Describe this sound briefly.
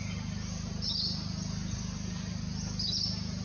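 A bird calling.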